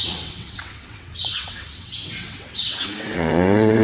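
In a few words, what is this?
cow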